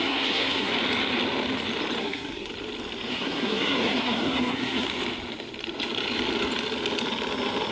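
A 1/6-scale Armortek Tiger I tank model driving on asphalt, its metal track links clattering and its electric drive running under load. The noise is continuous, swelling and easing as the tank moves about.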